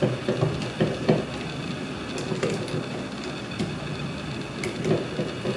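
Lock picks working inside a Yale lever lock: light, irregular metallic clicks and scrapes as the tool lifts the levers, with a few soft handling knocks.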